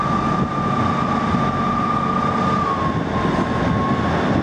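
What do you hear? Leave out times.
A Class 66 diesel locomotive, with its EMD two-stroke engine running, hauls a freight train through the station, and the wagons clatter over the rail joints. A high, wavering whine is heard for much of the passage.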